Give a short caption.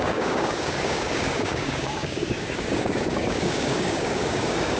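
Small waves washing in over the sand.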